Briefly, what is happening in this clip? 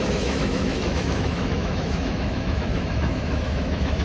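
Passenger train hauled by Canadian Pacific 4-6-4 Royal Hudson steam locomotive 2816 rolling past close by, its wheels on the rails making a steady, loud rumble.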